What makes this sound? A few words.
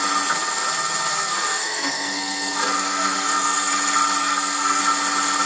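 lathe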